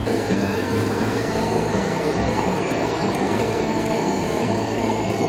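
Handheld gas torch burning with a steady flame noise as it is played over the honey-glazed skin of whole roast chickens.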